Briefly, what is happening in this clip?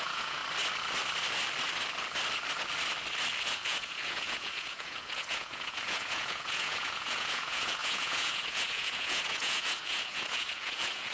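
Royal Enfield single-cylinder motorcycle engine running under way with a rapid exhaust beat, mixed with wind noise on the microphone.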